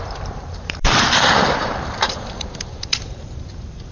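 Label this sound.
shotgun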